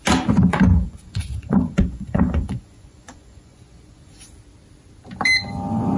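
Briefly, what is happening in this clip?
Handling of a Panasonic IH rice cooker: a few knocks and clunks.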